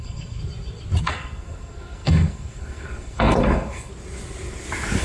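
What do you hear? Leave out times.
Hand-tool handling noises while working on a model crane with pliers: a few small clicks and knocks.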